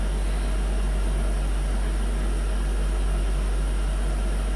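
Steady deep hum with an even hiss over it, with no distinct events.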